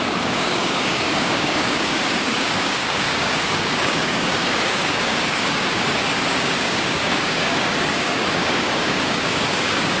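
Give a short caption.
Whitewater river rapids rushing: a loud, steady, unbroken roar of churning water.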